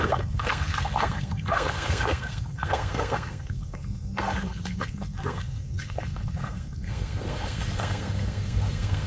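Bare feet wading through shallow muddy water, sloshing and splashing with each step about twice a second. The splashing stops about six and a half seconds in, leaving a faint steady hiss.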